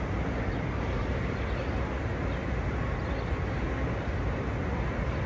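Steady city street ambience: a low traffic rumble with no distinct events.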